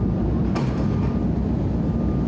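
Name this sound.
road roller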